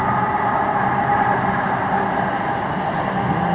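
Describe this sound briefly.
Amtrak ACS-64 electric locomotive and its passenger cars rolling past slowly: a steady running noise from the train.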